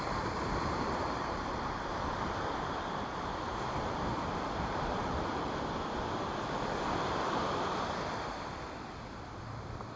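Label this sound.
surf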